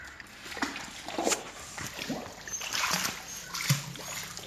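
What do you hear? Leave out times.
A Kanni puppy swimming, its paddling splashing and sloshing the water in irregular bursts.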